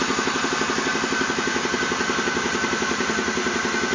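Hydraulic press pump running with a fast, steady pulsing while it presses a tail bearing into a differential casing.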